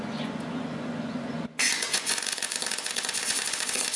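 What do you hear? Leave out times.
Decastar 150E MIG welder laying a gas-shielded bead on thin sheet steel.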